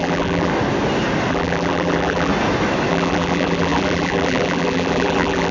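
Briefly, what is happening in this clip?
Double-stack intermodal freight train's well cars rolling past at steady speed: continuous rumble and clatter of steel wheels over the rails.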